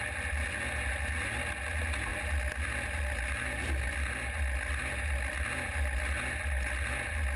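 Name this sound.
race car engine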